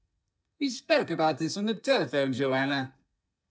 Speech > Solo speech
Me doing a silly posh English accent saying “we spoke about this on the telephone Joanna”